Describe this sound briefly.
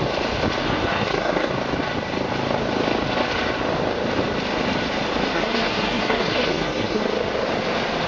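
Eurocopter EC135 air-ambulance helicopter lifting off and climbing away overhead: a dense rush of rotor noise with a beating chop and a steady turbine whine.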